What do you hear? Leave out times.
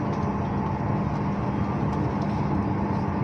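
Steady cabin noise of an airliner parked at the gate before engine start: ventilation air rushing with a steady low hum, and a few faint clicks.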